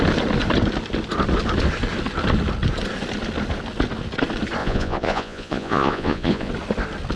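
Kona Process 153 mountain bike rattling down a rocky trail: tyres crunching and knocking over rocks, with a steady clatter of frame, chain and suspension from the rough ground.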